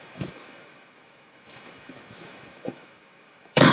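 A knife blade scraping and jabbing into a taped cardboard box: a few faint scrapes, then one loud thud near the end as the blade is forced into the box.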